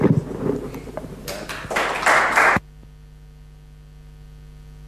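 Audience clapping, growing denser and louder, that cuts off suddenly about halfway through, leaving a steady electrical mains hum.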